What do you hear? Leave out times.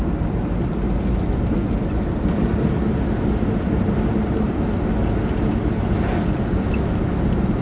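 Steady low rumble of a car driving at road speed, heard inside the cabin: tyre and engine noise with a few faint ticks.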